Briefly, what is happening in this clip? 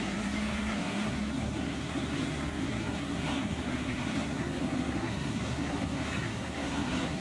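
Cummins 6.7-litre inline-six turbo diesel in a 2011 Dodge Ram pickup, revving and held under load as the truck strains against a tow strap.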